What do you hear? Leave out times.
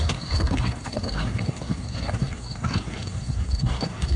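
A horse trotting on a gravel ring, its hoofbeats crunching in a steady, even rhythm.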